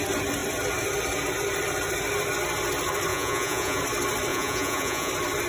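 Chamberlain B970 belt-drive DC garage door opener running, its trolley drawing the sectional door along the rail with a steady mechanical hum.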